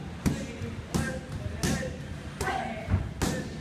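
Strikes landing on Muay Thai pads: five sharp smacks in a steady series, about three-quarters of a second apart.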